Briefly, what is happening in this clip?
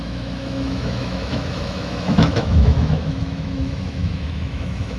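Kobelco 220 tracked excavator digging in rocky earth, its diesel engine running under hydraulic load.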